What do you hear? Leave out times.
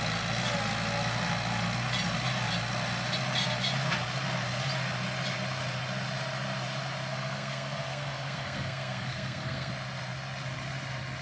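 Kubota M7040SU tractor's four-cylinder diesel engine running steadily under load as it pulls a disc plough through dry ground.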